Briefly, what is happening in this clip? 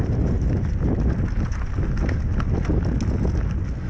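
Mountain bike riding fast down a leaf-covered dirt single track: steady wind rush over the microphone, with the tyres rolling over leaves and loose dirt and frequent small knocks and rattles from the bike over bumps.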